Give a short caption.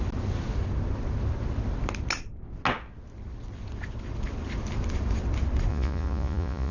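Plastic lipstick tubes handled close to the microphone, with a few sharp clicks and taps as the lipstick is worked out of its case. Under them runs a steady low rumble.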